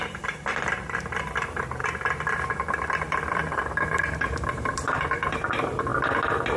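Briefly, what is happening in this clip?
Glass marbles rolling and clattering down carved wooden marble-run tracks: a few clicks as they are dropped in.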